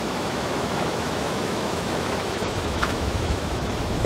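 Steady outdoor background hiss with low wind rumble on the microphone, growing stronger near the end, and a faint tick about three seconds in.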